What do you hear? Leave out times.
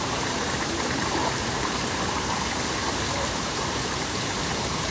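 Steady rush of running water.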